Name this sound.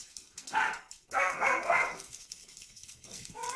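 dog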